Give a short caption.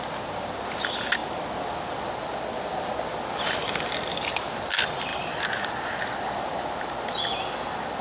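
Steady high-pitched drone of insects with scattered short chirps.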